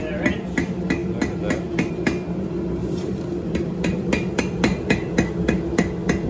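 Blacksmith's hand hammer striking a red-hot steel railway spike on an anvil, drawing it out into a knife blade: ringing blows about three a second, with a short lull near the middle.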